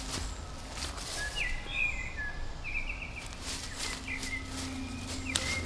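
Woodland ambience: a bird chirping in short repeated calls from about one and a half seconds in, with a few sharp clicks or cracks, over a low steady hum.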